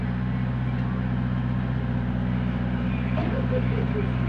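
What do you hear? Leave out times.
Farm tractor's diesel engine running steadily while tilling a field, with a constant low note.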